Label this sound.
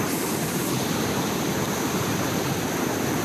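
dam water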